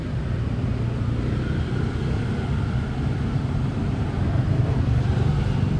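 A motor vehicle engine running steadily as a low hum, slowly growing louder.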